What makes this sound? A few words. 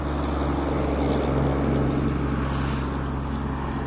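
car engine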